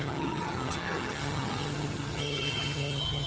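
Road traffic running steadily, with a vehicle horn sounding once for under a second a little past halfway.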